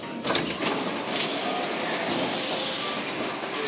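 Metro car standing at a station platform with its doors open. A sudden clack comes about half a second in, followed by steady noise, with a louder hiss near the middle.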